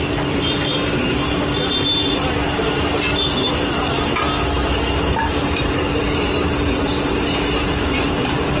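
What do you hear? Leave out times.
Steady hum of workshop machinery, an electric motor running with a constant low tone and a rush of air, as at a blower-fed coal forge. Over it, several sharp metallic clinks of tongs on the work and fire.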